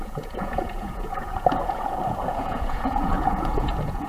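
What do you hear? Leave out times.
Underwater ambience heard by a submerged snorkelling camera: muffled water movement and gurgling.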